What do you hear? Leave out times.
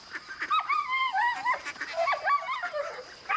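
Six half-grown ducklings calling as they walk through grass.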